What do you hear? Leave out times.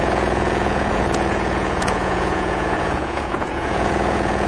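2007 Honda VTX 1300R V-twin running under way through Hard Krome K2 exhaust pipes fitted with Michael's Resonators.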